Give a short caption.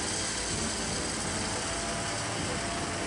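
John Deere 7500 self-propelled forage harvester chopping maize for silage, its engine and cutterhead running steadily under load. A tractor pulling a silage trailer runs alongside.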